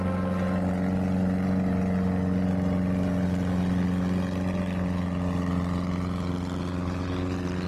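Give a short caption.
Antique tractor's engine running at a steady pitch under load as it pulls a weight-transfer sled.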